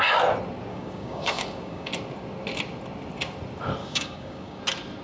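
Electrical connector on an A320 engine-driven hydraulic pump being unscrewed by hand: one loud short scraping noise near the start, then a series of sharp clicks, about one and a half a second, typical of a circular connector's coupling ring ratcheting loose.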